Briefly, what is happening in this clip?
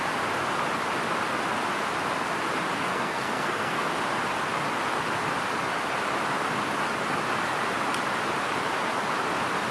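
A steady, even rushing hiss that does not change in level.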